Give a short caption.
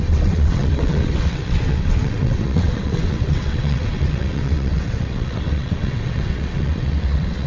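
Freight train of railroad tank cars rolling past, a steady low rumble of steel wheels on the rails.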